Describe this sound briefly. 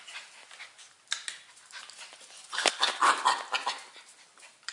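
Small dog barking.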